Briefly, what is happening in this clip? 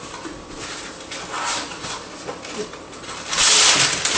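Parchment paper pulled from its roll and torn off.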